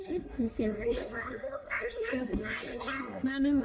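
Children's voices chattering and calling out over other talk, with one brief knock a little after halfway.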